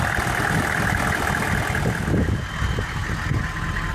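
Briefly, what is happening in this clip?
2000 Chevrolet 3500HD's 6.5-litre V8 diesel idling steadily.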